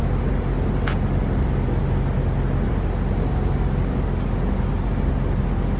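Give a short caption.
Steady road traffic rumble with a low hum and a few faint short clicks; the warning siren is no longer sounding.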